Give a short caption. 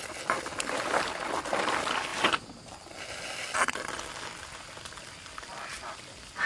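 Water running and splashing steadily.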